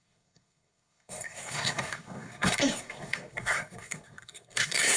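Plastic toy packaging being handled and opened by hand: after about a second of silence, irregular rustling and rubbing with small plastic clicks, a sharp click about halfway through and a loud crinkle near the end.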